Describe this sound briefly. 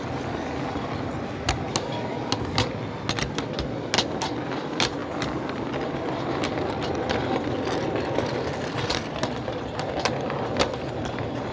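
Large-scale model train running on the layout's track.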